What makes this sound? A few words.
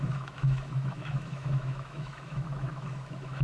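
kayak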